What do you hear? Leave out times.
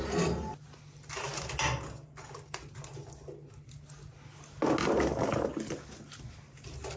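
Split firewood logs knocking and clunking against each other and the metal firebox as they are loaded into a wood-burning stove, in a series of sharp knocks.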